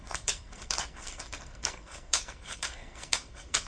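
PVA bag packed with pellets crinkling and rustling in the hands as it is pricked with a pointed tool to make small air holes. Faint, irregular small crackles and clicks, several a second.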